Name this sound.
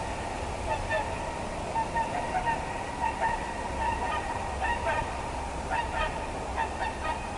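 swan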